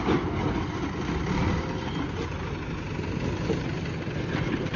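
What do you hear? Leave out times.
A JCB 3DX backhoe loader's diesel engine running steadily as the machine manoeuvres.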